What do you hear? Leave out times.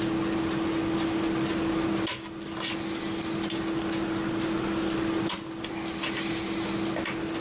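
Light, irregular clicks and taps of a small blade cutting through polymer clay onto a ceramic tile, with three sharper clicks spread through. A steady low hum runs underneath.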